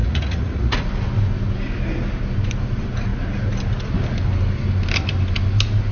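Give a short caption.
Steel and friction clutch plates of a Ford 10R80 transmission's CDF drum clinking and scraping as they are handled and stacked onto the drum. Scattered sharp clicks run through the sound.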